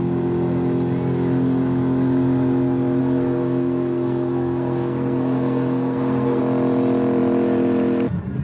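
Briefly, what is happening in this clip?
Bandag Bandit drag truck's engine running at a steady, even pitch as the truck rolls slowly along the track.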